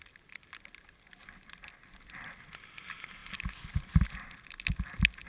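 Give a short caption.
Wind buffeting a moving camera, heard as irregular low thumps, over a steady hiss of snow scraping under a rider going down a ski slope.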